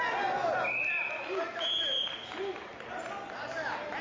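A referee's whistle blown in two short, steady blasts, the second higher than the first, stopping the wrestling action, over scattered shouts from the hall.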